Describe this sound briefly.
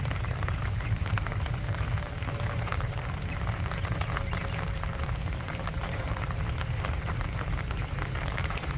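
Rain falling on open lake water: a steady patter of drops over a low rumble.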